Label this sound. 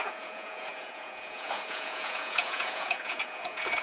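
wrench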